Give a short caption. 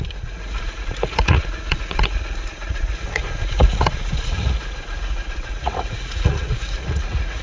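Dirt bike engine running at low, steady revs on a steep downhill trail, with scattered sharp knocks and clatter from the bike over rough ground.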